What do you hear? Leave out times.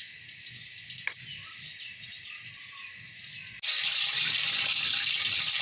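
Cooking oil poured in a thin stream into a steel karahi.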